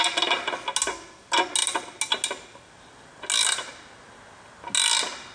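Ratchet wrench clicking in several short runs of sharp metallic clicks as it turns a new stud, gripped by two jammed nuts, into a freshly tapped exhaust manifold.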